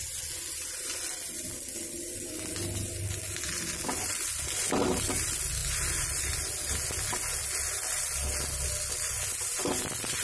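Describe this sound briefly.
Onion pieces sizzling in oil in a steel pot, a steady hiss.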